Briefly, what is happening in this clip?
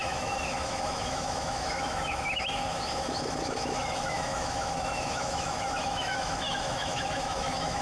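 Forest ambience: a steady insect drone under many short chirping and gliding bird calls, a few of them louder.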